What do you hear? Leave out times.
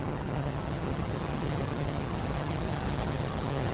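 Steady roar of rushing water from the Iguazu River's rapids and falls.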